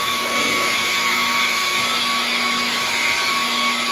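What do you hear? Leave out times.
Rotary polisher with a foam waffle pad running steadily at low speed while buffing cutting compound into a painted car door.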